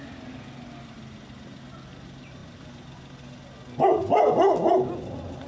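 Dog at a gate giving a quick run of several excited, yelping barks, about three and a half seconds in.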